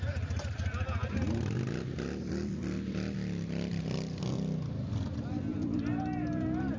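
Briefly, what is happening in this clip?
V-twin cruiser motorcycle engine revved while standing: it idles.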